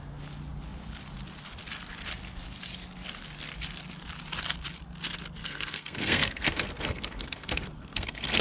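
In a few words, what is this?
paper bag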